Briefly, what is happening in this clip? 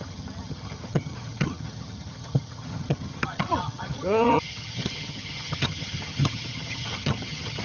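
Soccer balls being kicked and hitting the keeper's gloves and the turf.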